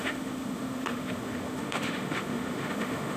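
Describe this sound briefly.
Baseball infield practice: four sharp cracks and pops of baseballs being hit and smacking into leather gloves.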